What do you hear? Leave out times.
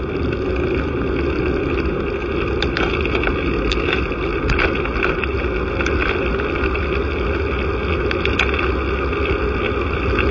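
Wind rushing over the microphone of a bicycle-mounted camera and tyre rumble on asphalt during a fast road-bike descent.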